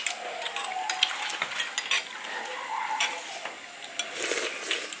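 Food stir-frying in a pan: a metal spatula clicks and scrapes against the pan several times a second over a light sizzle.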